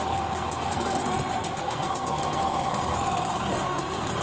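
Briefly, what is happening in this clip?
Husqvarna TE300i two-stroke enduro bike's engine idling steadily.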